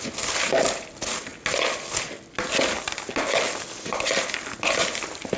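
Metal spoon tossing popcorn in a bowl to coat it with butter: dry rustling and crunching of the popped kernels, with the spoon scraping and clicking against the bowl in repeated, irregular strokes.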